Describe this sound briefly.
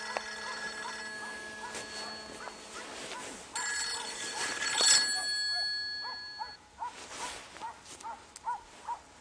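Scent hounds baying while trailing a hare.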